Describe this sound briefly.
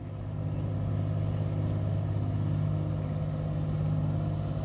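Shrimp trawler's diesel engine running steadily as the boat motors past.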